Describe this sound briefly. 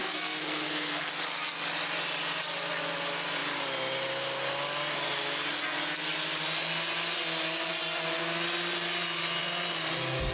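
Motorised power tool running while bramble thickets are cut back, its engine speed rising and falling.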